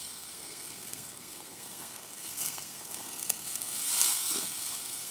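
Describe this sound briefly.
Outdoor ambience: a steady high-pitched hiss with scattered faint ticks and rustles.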